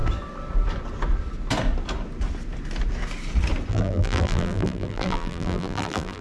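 A series of scattered knocks, clicks and clatter over a steady low background rumble. A sharp knock comes about one and a half seconds in, and a louder cluster of knocks about four to four and a half seconds in.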